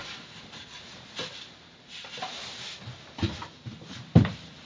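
Mahogany trim frame handled and set against a cabin bulkhead: a few light wooden knocks, the sharpest about four seconds in, with soft rubbing between them.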